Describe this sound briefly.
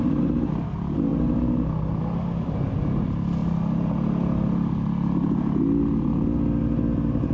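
A Beta 300RR two-stroke dirt bike engine running under constantly changing throttle.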